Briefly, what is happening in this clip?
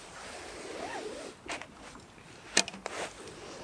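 Handling noises: rustling with a few short, sharp clicks and knocks, the sound of a carp and its net or sling being handled onto an unhooking mat.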